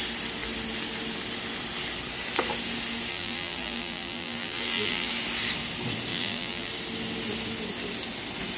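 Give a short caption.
Pork sizzling as it sears in an oiled frying pan over a high gas flame, browning the surface.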